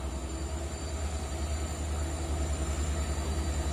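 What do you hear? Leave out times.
Heavy railway diesel engine running steadily close by.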